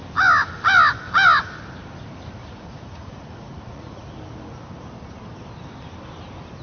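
A crow cawing three times in quick succession, about half a second apart, each call dropping in pitch.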